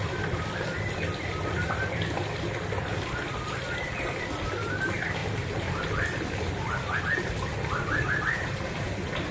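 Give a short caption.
Water running and trickling steadily into a fish pond.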